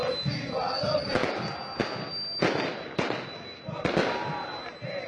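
A marching crowd of football supporters chanting, broken by about five sharp firecracker bangs spaced roughly half a second to a second apart between a second and a half and four seconds in.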